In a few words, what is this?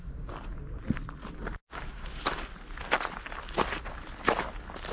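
footsteps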